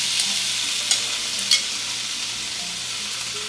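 Zucchini noodles sizzling in hot olive oil in a frying pan, a steady hiss that eases slightly, with a few sharp clicks of metal tongs.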